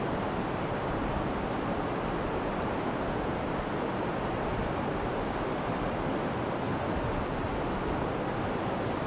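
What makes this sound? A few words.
rushing water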